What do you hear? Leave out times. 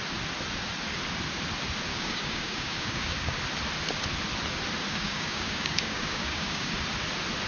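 Steady hiss of light rain.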